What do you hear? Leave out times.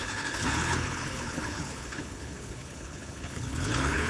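A heavy vehicle's engine runs and revs, its pitch rising and falling several times.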